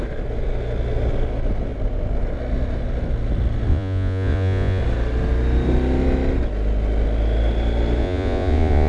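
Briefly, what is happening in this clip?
BMW GS Adventure motorcycle engine running under way, over a steady low rumble of wind on the microphone.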